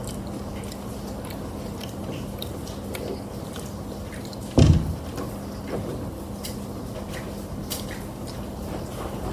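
A child chewing and biting soft bread spread with Nutella: scattered quiet mouth clicks, with a bite into the bread near the end. A single low thump, the loudest sound, comes about halfway through, over a faint steady hum.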